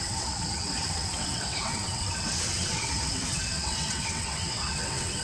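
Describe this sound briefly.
Outdoor tree-canopy ambience: insects droning in steady high tones over a low rumble, with faint scattered chirps.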